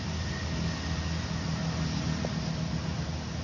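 Steady outdoor background noise: a low rumble under an even hiss, with a couple of faint clicks.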